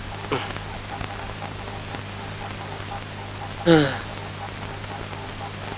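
Cricket chirping at an even pace, about two chirps a second, as night ambience over a low steady hum. About three and a half seconds in, a person's short grunt, falling in pitch, is the loudest sound.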